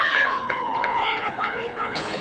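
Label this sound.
crowd cheering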